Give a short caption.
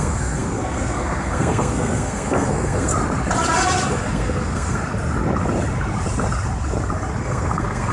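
Honda CB Twister motorcycle's 110 cc single-cylinder engine running at road speed in city traffic, with wind noise on the microphone.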